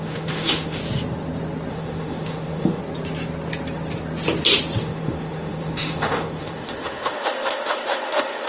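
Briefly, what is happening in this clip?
Kitchen knife slicing red onions on a bamboo cutting board, each cut ending in a sharp tap of the blade on the board.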